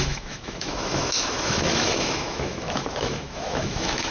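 Handling noises of painting: a paintbrush scraping through acrylic paint on a palette, with a few light knocks and clacks as brushes are put down and picked up.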